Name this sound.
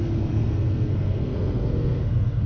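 car engine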